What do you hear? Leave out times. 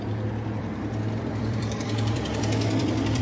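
A motor running steadily with a low hum.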